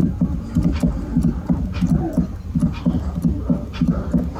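Refillable travel perfume atomizer being pumped down onto a perfume bottle's spray nozzle to fill it: a steady run of soft clicking pumps, about four a second.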